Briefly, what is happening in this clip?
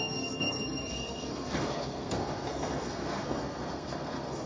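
New Flyer D40LFR transit bus's brakes squealing with a high steady tone as the bus slows to a stop.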